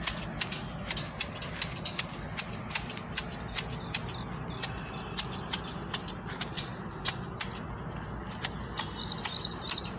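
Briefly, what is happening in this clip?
Hand hedge shears snipping through a creeper hedge.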